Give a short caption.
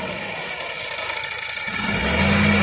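Sonalika tractor's diesel engine running steadily under load while driving a rotavator through the soil, with the noise of the tiller working.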